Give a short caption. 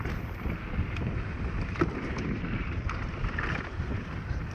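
Mountain bike rolling fast down a dirt trail: wind buffeting the microphone and tyres rumbling over the ground, with scattered clicks and rattles from the bike over bumps.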